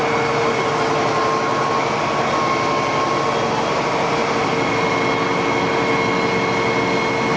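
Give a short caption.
Combined ladder platform fire truck running its engine at steady raised revs to power the aerial boom, a constant mechanical drone with a high whine that wavers slightly now and then.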